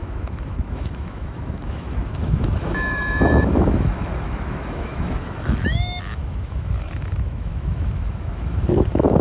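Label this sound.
wind noise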